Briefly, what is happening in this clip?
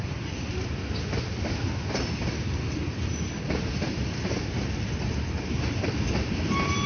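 Freight cars (covered hoppers, tank cars and double-stack container well cars) rolling past close by: a steady rumble of steel wheels on the rails, with scattered clacks from the trucks.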